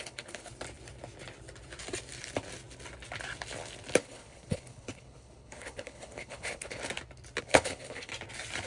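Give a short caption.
Cardboard packaging being cut open with scissors and torn by hand: scattered snips, scrapes, rustles and crinkling.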